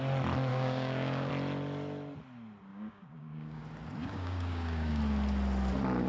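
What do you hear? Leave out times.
Porsche 911 Turbo's twin-turbocharged flat-six driven hard past the roadside several times over. Its revs climb and drop through gear changes, and the pitch falls as the car goes by.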